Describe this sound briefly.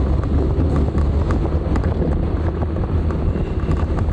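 Nissan Skyline DR30 RS Turbo's turbocharged four-cylinder engine running under way, a steady low drone with road noise and wind buffeting the microphone.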